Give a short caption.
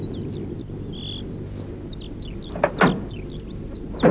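Birds chirping and singing throughout.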